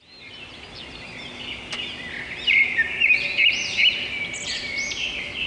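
Songbirds singing in a forest, many short overlapping chirps and whistled phrases, fading in at the start and growing louder about three seconds in.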